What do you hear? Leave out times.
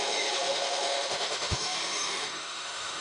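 Small Fort handheld circular saw running with a steady whine as its disc cuts a lengthwise slot in a PVC pipe, with the hiss of the plastic being cut.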